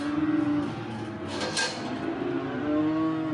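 Cattle mooing in a stockyard pen, with long low calls near the start and again near the end, and one sharp knock about halfway through.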